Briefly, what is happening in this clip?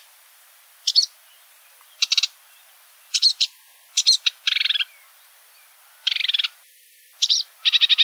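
Sedge warbler singing.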